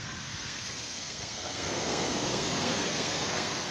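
Surf on a rough sea breaking and washing up a pebble beach: a steady rush of water that swells into a louder wave about two seconds in and lasts nearly two seconds.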